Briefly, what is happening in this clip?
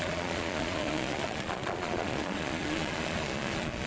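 Kobelco SK200 hydraulic excavators at work: diesel engines running under load and hydraulics moving the boom and bucket through soil, with occasional metal clanks.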